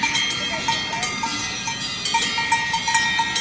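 Cowbells on grazing cows ringing irregularly, several bells of different pitches clanking over one another.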